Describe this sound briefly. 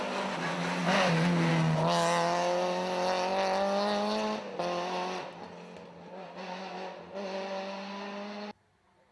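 Rally cars passing one after another at racing speed on a tarmac stage, the first a first-generation Renault Clio, each engine revving hard, its note climbing through the gears and dropping on lift-off and downshifts.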